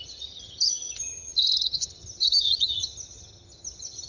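Birds singing and chirping, with many short whistled notes and a rapid trill about one and a half seconds in, then fading away near the end.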